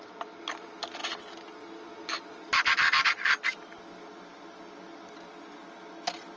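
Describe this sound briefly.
Short scraping and rubbing on metal with scattered clicks.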